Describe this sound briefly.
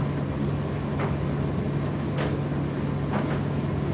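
Indesit IDC8T3 condenser tumble dryer running mid-cycle: a steady motor-and-fan hum with irregular light clicks and knocks scattered through it, one sharper knock near the three-quarter mark.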